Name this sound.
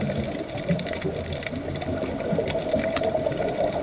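scuba bubbles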